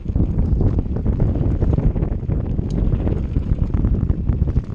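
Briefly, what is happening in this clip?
Wind buffeting the microphone over the rumble of knobby tyres on a hard-packed dirt and gravel trail, with a steady run of clicks and rattles from a mountain bike descending at speed.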